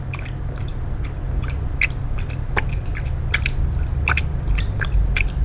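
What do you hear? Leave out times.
A run of light, irregular ticks and small splashes in a shallow plastic tub of water holding a baby bearded dragon.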